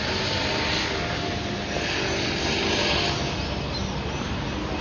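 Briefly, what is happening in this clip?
Outdoor harbour noise.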